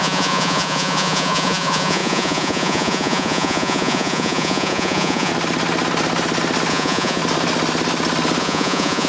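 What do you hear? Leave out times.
Portable engine-driven rice thresher running hard with a loud, steady mechanical drone and rattle.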